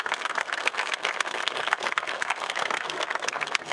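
Crowd applauding: a dense run of many hands clapping at once, thinning out near the end.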